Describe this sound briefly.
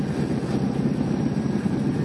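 A passenger boat's engines droning steadily, heard inside the passenger cabin, with a deep hum under a constant rush.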